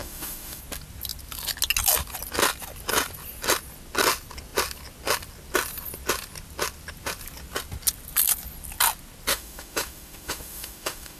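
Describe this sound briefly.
Crisp multi-grain baked crackers being bitten and chewed: irregular runs of dry crunches with a few sharper, louder snaps.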